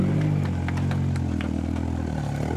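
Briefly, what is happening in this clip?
Toyota 4Runner engine running at low trail-crawling speed, its pitch rising and falling with the throttle, with scattered small clicks of rocks and gravel.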